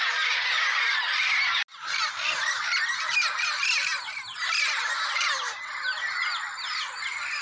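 A flock of parrots squawking and chattering in a dense, continuous chorus, cut off for an instant about one and a half seconds in.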